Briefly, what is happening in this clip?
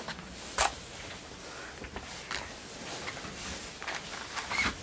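Handling noises from a box of wooden matches being opened and fingered: light rustling with a few short sharp clicks.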